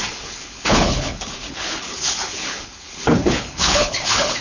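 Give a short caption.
Car tyres being dropped and stacked in the bare sheet-metal cargo floor of a Peugeot Boxer van: irregular heavy thuds with rubber scuffing against rubber and metal between them.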